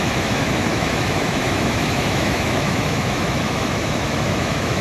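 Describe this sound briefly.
Heavy ocean surf breaking and washing up the shore, a steady unbroken wash of whitewater noise.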